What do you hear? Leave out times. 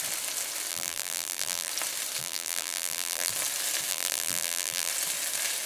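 Chopped onions sizzling in hot oil in a nonstick frying pan, stirred with a spatula.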